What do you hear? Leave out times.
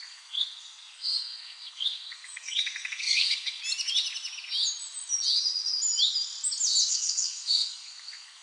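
Birds chirping.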